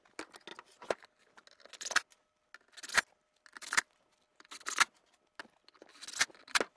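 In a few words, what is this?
impact driver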